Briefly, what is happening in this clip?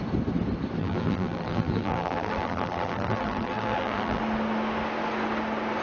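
City street traffic noise, with vehicles running and a bus.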